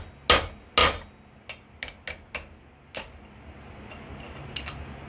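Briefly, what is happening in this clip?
A steel hand hammer striking a hot punch held on red-hot steel over an anvil, punching a hole in the stock.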